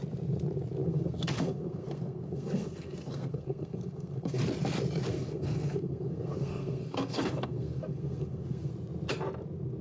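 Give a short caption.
Steady low rumbling drone, like a running engine.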